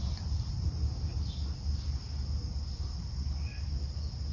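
Steady outdoor chorus of insects: a continuous high-pitched trill that does not change, over a low, constant rumble.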